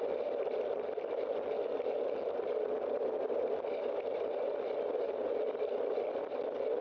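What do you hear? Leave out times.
Steady, muffled rushing of wind and road noise on a bicycle-mounted camera while riding.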